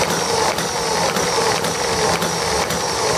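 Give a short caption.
ET1 model white-gas engine running free with no generator load: a steady, evenly repeating mechanical clatter.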